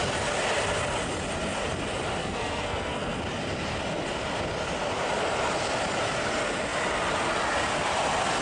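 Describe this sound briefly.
Boeing 737 Classic's CFM56 turbofan engines running with a steady roar.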